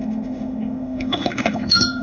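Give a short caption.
A few light clinks and taps from watercolour painting gear over a faint steady hum.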